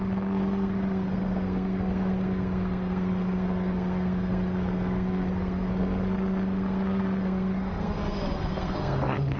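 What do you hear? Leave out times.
DJI Phantom quadcopter's electric motors and propellers droning with a steady whine, heard from the drone's own onboard camera.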